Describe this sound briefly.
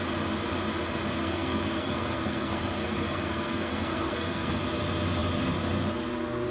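Milling machine running a roughing end mill through a block of metal bar stock: a loud, steady machining noise with several steady tones.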